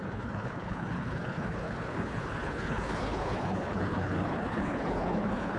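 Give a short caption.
Road traffic on the bridge roadway: cars pass one after another, their tyre noise swelling and fading.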